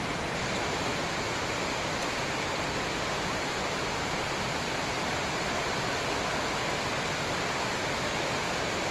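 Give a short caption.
A steady, even rushing hiss that does not change, with no shuttle hits, footsteps or voices standing out above it.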